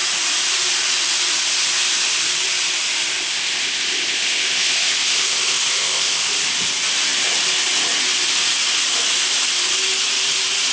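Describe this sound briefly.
N scale model trains running on Kato Unitrack: a steady hissing whir with a faint steady hum under it, swelling and fading several times.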